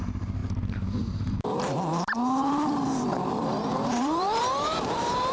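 Honda Hornet inline-four motorcycle engine idling, then, after a cut about one and a half seconds in, revving hard as the bike pulls away and accelerates. The pitch climbs, drops back at gear changes and climbs again.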